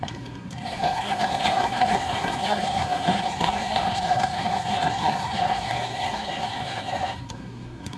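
El Casco Model 430 hand-crank pencil sharpener being cranked, its cutter shaving a pencil to a normal point: a steady whirring grind with one held tone, starting about half a second in and stopping about a second before the end. A few light clicks of handling come before it.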